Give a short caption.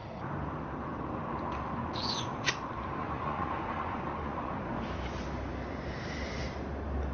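Steady low rumble of vehicle noise, broken by a few sharp clicks and knocks.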